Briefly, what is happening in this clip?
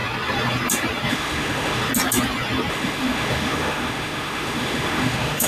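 Computer mouse clicking over faint room hiss.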